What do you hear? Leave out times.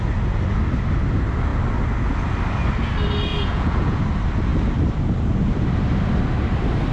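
Busy street traffic heard from a moving vehicle: a steady rumble of engines and tyres, with short vehicle-horn toots several times.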